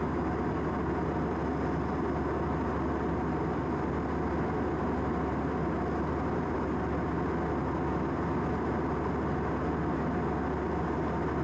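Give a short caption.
Steady drone of a jet airliner in flight heard inside the cabin by the window, engine and rushing air blended into one even noise with a few faint steady tones over it.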